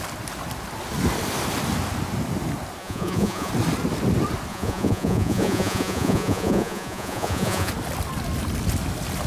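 Small waves washing up and draining back over sand at the water's edge, with wind buffeting the microphone in gusts.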